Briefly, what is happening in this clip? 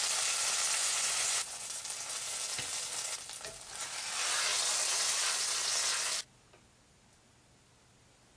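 Bacon-wrapped enoki mushroom rolls sizzling in hot oil in a frying pan, with a few light clicks.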